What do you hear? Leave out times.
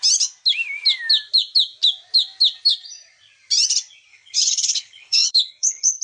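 A kinoi songbird singing: long, rapid trills of evenly repeated notes, broken by sharp higher chirps and one high whistled phrase that rises and falls.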